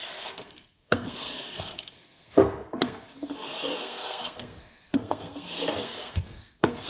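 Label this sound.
hand plane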